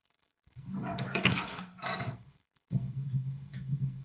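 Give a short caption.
Plastic K'nex rods and connectors clicking and rattling as they are handled and snapped together, in short clusters.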